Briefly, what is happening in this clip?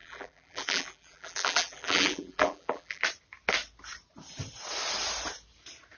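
Cardboard shipping box being opened by hand: a run of short sharp rips, scrapes and crinkles as packing tape and flaps are torn and pulled.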